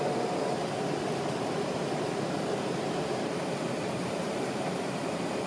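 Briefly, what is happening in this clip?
Steady jet airliner cabin noise while taxiing, the hum of the engines and the air conditioning heard from inside the cabin, with a faint steady whine.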